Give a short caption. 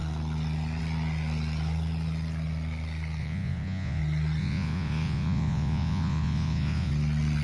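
John Deere tractor's diesel engine running hard and steadily under heavy load as it drags a train of sack-weighted disc harrows through soft soil.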